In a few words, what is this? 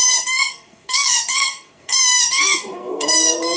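squeak toy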